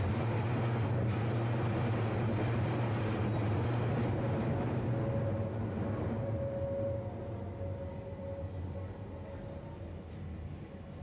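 A 1992 Tube Stock train running through a deep-level tunnel, heard from inside the carriage: a loud steady rumble of wheels and running gear that eases off about six seconds in. A steady whine comes in midway, with a few faint high wheel squeals.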